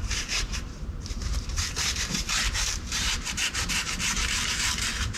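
Microfiber applicator wiped quickly back and forth over a coarse wrinkle-finish powder-coated intake manifold, applying ceramic coating: a rapid series of faint, short rubbing strokes.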